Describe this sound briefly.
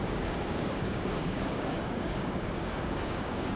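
Fully loaded container flat wagons of a freight train rolling past at close range: a steady rumble of wheels on rail, with scattered clicks over the rail joints.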